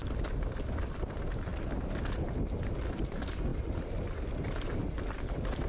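Wind buffeting the microphone in a steady rumble, over the rattle and crunch of mountain-bike tyres rolling down a loose, rocky track.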